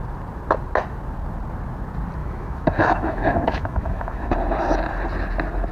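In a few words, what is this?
camera handling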